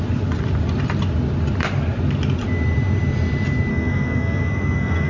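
Multimeter continuity beep: a steady high-pitched tone that comes on about halfway in and holds, as the probes bridge a circuit breaker's screw terminal and back contact, showing that side of the breaker has continuity. A single sharp click comes a second before it, over a steady low hum.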